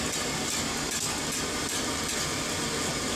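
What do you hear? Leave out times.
Martabak frying in oil on a flat iron griddle pan, sizzling steadily.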